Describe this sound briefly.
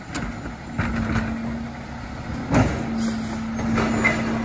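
Diesel Labrie Automizer side-loading garbage truck working a street.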